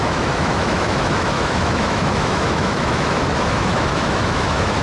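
Fast mountain river water rushing through a whitewater run, a steady, even rush of water.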